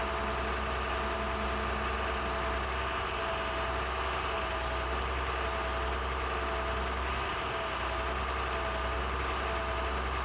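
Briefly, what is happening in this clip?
International 7300's MaxxForce DT turbo diesel idling steadily while it powers the Terex digger derrick's hydraulics as the boom is lowered and extended. A steady whine rides over the engine's low hum.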